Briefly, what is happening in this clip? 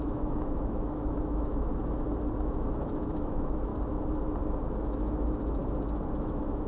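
Interior road and engine noise of a car driving at steady speed, a constant low hum and rumble with a steady tone running through it.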